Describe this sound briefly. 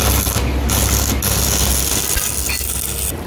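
Steel hand tools and a hammer striking a truck tie rod end.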